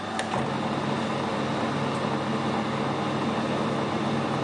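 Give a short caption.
Metal lathe running under power while a carbide threading insert cuts an external screw thread on a steel sleeve.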